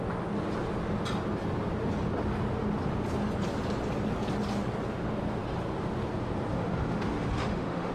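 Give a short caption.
Steady low machine hum under a noisy room background.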